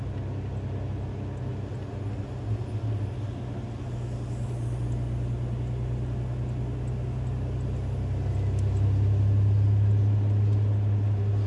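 Truck engine and road noise heard from inside the cab while driving, a steady low drone that grows louder about eight and a half seconds in.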